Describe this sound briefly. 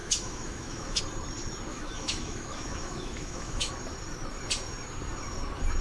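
Forest insects with a steady, high-pitched trill.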